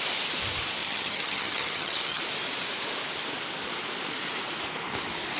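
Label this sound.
rushing water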